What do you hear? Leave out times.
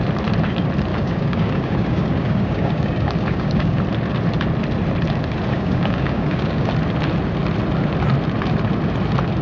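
Large wooden lattice structure burning fully engulfed: a steady rush of flame with dense, continuous crackling and popping of burning timber.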